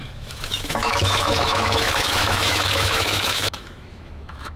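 Lumps of charcoal tipped from a wicker basket into a steel-drum tandoor, a dense clattering and clinking that builds about a second in, lasts over two seconds and stops abruptly. A couple of faint clicks follow near the end.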